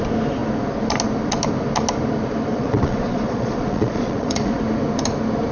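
A few scattered keystrokes on an Ikki68 Aurora mechanical keyboard with Akko Matcha Green switches on an aluminium plate: three quick pairs of sharp clacks in about a second, a single deeper knock, then two more clicks near the end.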